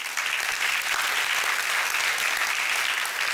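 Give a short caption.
Audience clapping.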